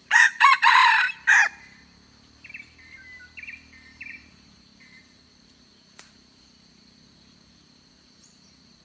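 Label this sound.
rooster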